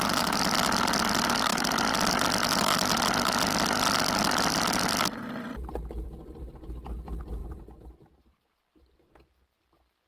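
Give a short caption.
Tohatsu outboard motor running under way, with rushing wind and water noise.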